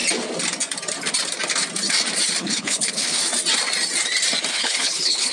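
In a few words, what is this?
shredder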